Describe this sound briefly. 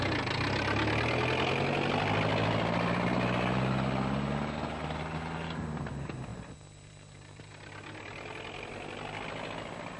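Vintage open car's engine running as the car drives off, its note drifting slowly higher over a broad noisy wash.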